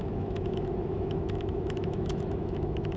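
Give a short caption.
Road noise inside a moving Ram 1500 pickup's cab: a steady hum and drone.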